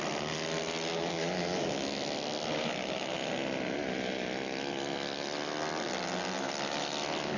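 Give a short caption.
Several 150 cc racing kart engines running at high revs, their pitch rising and falling as the karts accelerate out of corners and back off.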